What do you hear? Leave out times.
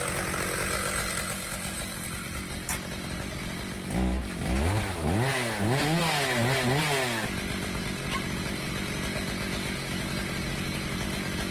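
Stihl MS 881 two-stroke chainsaw powering a chainsaw mill.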